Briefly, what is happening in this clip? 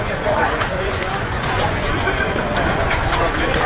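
Distant, indistinct voices of softball players calling to each other across an open field, over a steady low rumble of wind on the microphone.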